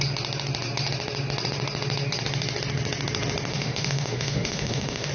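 Homemade high-voltage ambient power module sparking: a fast, irregular run of small sharp snaps from electrical discharge over a steady low hum.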